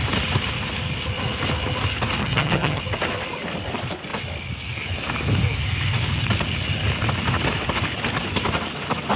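Wind rumbling on a helmet or handlebar camera microphone as a mountain bike moves along a dirt trail, with scattered clicks and rattles from the bike.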